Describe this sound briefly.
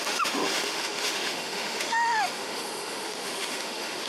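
Long-tailed macaques giving a few short, high calls that bend in pitch.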